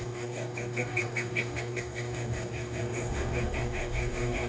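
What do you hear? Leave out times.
Sherline benchtop lathe running while a cutoff (parting) tool is fed by hand into the spinning stock to part off a washer.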